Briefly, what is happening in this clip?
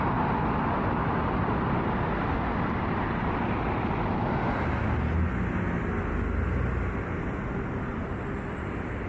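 Steady low rumble of a Tohoku Shinkansen train running at speed, heard inside the passenger car.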